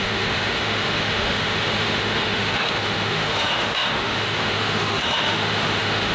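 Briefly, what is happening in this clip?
John Deere 2038R compact tractor's three-cylinder diesel running steadily while its loader grapple works a slab on the sawmill.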